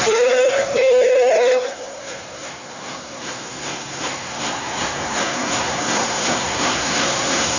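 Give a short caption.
Peppercorn A1 Pacific steam locomotive Tornado: a loud, steady hiss of steam.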